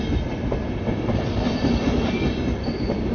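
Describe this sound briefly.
A VR Class Sr2 electric locomotive and double-deck InterCity2 coaches roll past close by as the train slows into the station. The wheels clatter over the rails and the brakes and wheels give high-pitched squeals.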